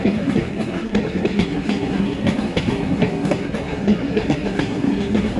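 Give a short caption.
Pt47 2-8-2 steam locomotive hauling a passenger train out of the station and past: a loud rush of noise as the engine goes by.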